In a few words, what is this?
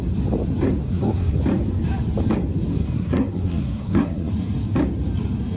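drum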